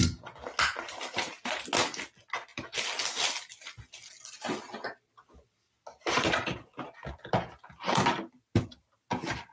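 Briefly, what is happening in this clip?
Cardboard trading-card hobby box being handled and opened, its outer box slid off the sealed inner box: irregular scrapes, taps and rustles of cardboard.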